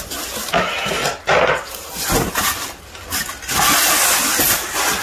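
Packing being handled: a wood-effect shelf board lifted and slid out of its white foam packing, with scraping and rustling of the board against foam and plastic wrap. The noise comes in a few stretches, the longest around four seconds in.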